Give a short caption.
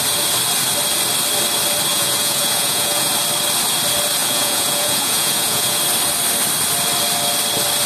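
Large sawmill band saw running steadily with no wood in the cut: a constant mechanical hum and hiss with a faint steady whine.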